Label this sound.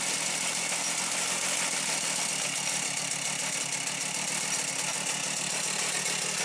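walking tractor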